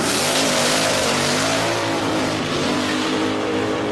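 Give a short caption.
Two drag cars launching hard off the line and accelerating away at full throttle.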